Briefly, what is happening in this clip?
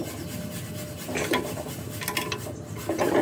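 Hand tools on a small V-twin air compressor pump being reassembled: a wrench clinking and scraping on the cylinder head bolts and metal parts as the heads are fitted and tightened. Irregular sharp metallic taps.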